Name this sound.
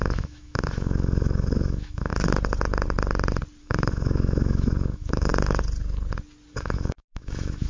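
cat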